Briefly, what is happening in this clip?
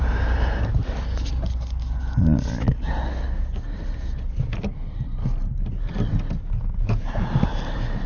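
Handling noise as a hand works under a car's rear seat: a knit sleeve rubbing close to the phone, and plastic parts creaking and clicking.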